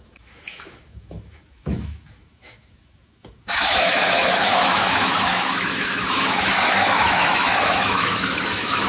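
A few faint small splashes in quiet bathwater, then, about three and a half seconds in, a handheld shower head is turned on and sprays a steady stream of water over a small monkey sitting in the bath.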